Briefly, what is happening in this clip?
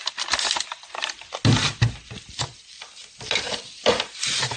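Handling noise of a network cable's plastic plug being pushed into a router's LAN port: a run of irregular clicks, rustles and knocks.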